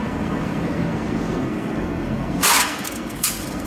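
Steady low machinery hum of a workshop, with two short, sharp noises about two and a half and three and a half seconds in, the first the louder.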